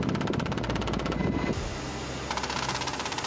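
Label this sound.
machine gun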